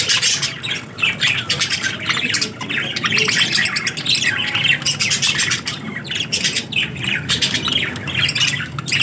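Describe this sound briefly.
A flock of budgerigars chattering, with a dense, unbroken stream of short chirps and squawks.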